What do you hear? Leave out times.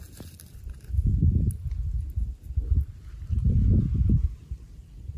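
Wind buffeting a handheld phone microphone.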